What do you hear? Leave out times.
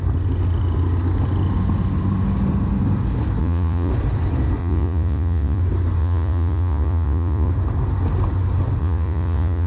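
Motorbike engine running steadily at cruising speed amid road and traffic noise.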